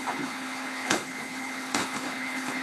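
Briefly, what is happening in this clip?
Hot-air heat gun blowing steadily, with a thin high whine from its fan motor, heating vinyl wrap film.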